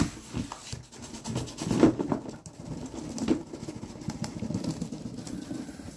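A cardboard shipping box being slid up and off a stack of shrink-wrapped trading-card boxes: irregular scraping and rubbing of cardboard, with several light knocks, the loudest about two seconds in.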